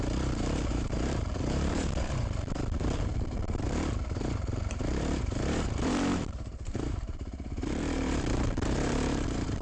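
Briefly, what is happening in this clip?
Dirt bike engine revving up and down as it is ridden over rocky singletrack, heard loud from a helmet-mounted camera, with wind rush and the clatter of the bike over rocks.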